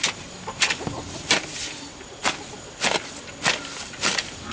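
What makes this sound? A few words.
hoe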